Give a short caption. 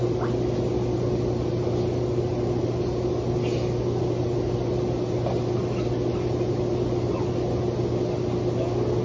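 Hot tub pump motor running with a steady low hum.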